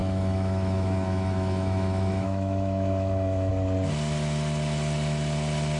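Apache 5 outboard motor running steadily at speed, driving an inflatable boat. About halfway through, the engine note drops lower and a hiss of wind and spray comes up.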